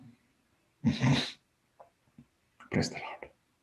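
A man breathing out heavily twice, breathy and whispery, about a second in and again about three seconds in.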